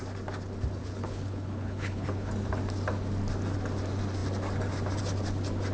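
Soft, scratchy strokes of a small brush working leather colour into the leather under the edges of a leather armour piece, with a few faint ticks, over a steady low hum.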